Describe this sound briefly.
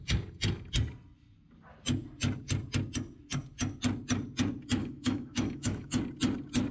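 Claw hammer banging out a stuck bolt from a golf cart's mounting bracket, metal on metal.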